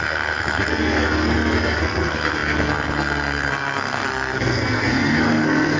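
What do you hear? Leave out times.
Haynes Roadster 1800 kit car's engine running hard on track, heard on board over steady road and wind noise.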